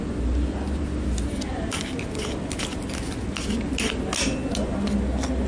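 Metal flashlight's end cap being unscrewed by hand and pulled off the body: a run of sharp clicks and metal scrapes over a low rumble of handling, the loudest clicks about four seconds in.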